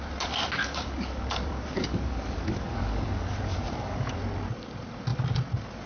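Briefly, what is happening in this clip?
Scattered metallic clinks and knocks of a socket wrench and parts as the front counterweight of a front-load washing machine is unbolted and lifted off.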